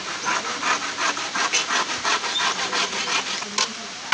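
Handsaw cutting through a thin wooden slat, its strokes rasping in a quick, steady rhythm. A sharp knock comes near the end.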